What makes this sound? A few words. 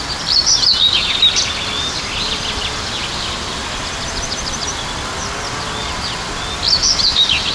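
bird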